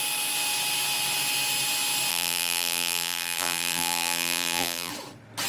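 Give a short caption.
Cordless drill's RS550 21V brushed motor test-running on its opened battery pack: several short runs, each whining up in pitch as it comes up to speed.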